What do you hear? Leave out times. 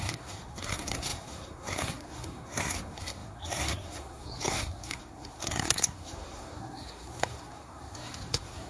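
Knife blade shaving thin curls off a stick of wood to make a feather stick for kindling.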